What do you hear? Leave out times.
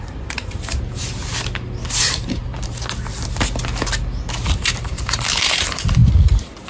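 Plastic sleeve and paper packaging of a CD album being handled: crinkling, rustling and short tearing sounds as the packaging is pulled open.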